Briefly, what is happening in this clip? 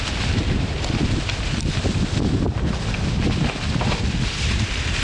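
Wind buffeting a helmet camera's microphone with a heavy, gusty rumble as a steel hardtail mountain bike rides fast down a trail covered in dry leaves. Tyres hiss and crunch through the leaves, with a few sharp knocks from the bike over roots and rocks.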